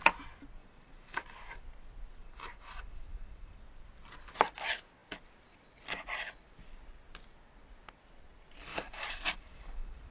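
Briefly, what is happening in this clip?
Kitchen knife slicing a red bell pepper on a wooden cutting board.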